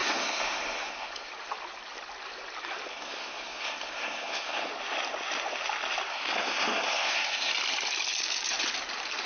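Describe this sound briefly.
Shallow river running over a gravel bed in a steady rush, with splashes from a dog moving through the water.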